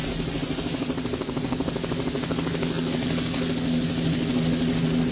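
Cessna 172's piston engine and propeller running at idle on the ground, a steady even drone with a low hum.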